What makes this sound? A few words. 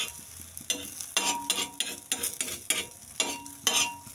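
frying egg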